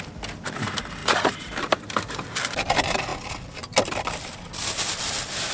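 Handling noises from an oil change: irregular knocks and clicks with some rustling and scraping, then a louder, steady rustle starting near the end.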